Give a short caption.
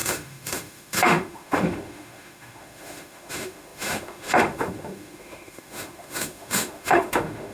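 A Chinese cleaver chopping baby corn on a round wooden chopping block. Quick light taps of the blade on the wood.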